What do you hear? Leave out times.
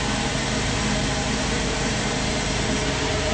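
Large sawmill band saw running steadily as it cuts a long teak log into a wide slab: a constant loud machine drone with the hiss of the blade and sawdust.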